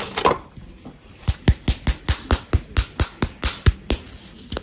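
Quick, evenly spaced sharp taps, about a dozen at roughly five a second, starting over a second in, with one more tap near the end. A brief rustle of handling comes at the start.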